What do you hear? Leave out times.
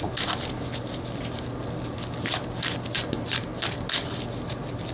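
Tarot cards being shuffled by hand.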